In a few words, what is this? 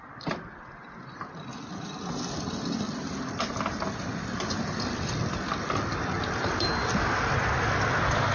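miniature train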